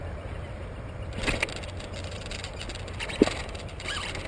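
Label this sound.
handling noise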